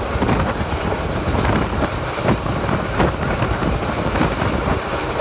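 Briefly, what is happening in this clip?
Passenger train running along at speed, with a steady low rumble and the clatter of wheels on the rails, heard from inside a moving carriage.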